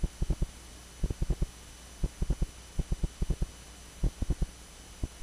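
Soft low taps in quick little runs about once a second, over a faint steady electrical hum.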